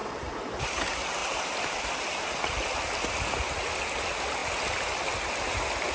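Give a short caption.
Shallow creek rushing over shale ledges and stones: a steady rush of flowing water whose tone shifts abruptly a few times.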